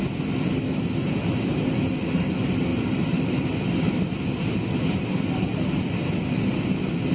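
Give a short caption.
Steady cabin noise of a jet airliner in flight, heard from a window seat: an even rush of engine and airflow with a steady low hum underneath, during the descent toward landing.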